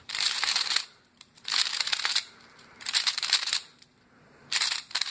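Plastic clicking and rattling of a new stickerless QiYi Pyraminx being turned by hand, in five short spells of quick turns about a second apart; the puzzle is still dry and needs lube.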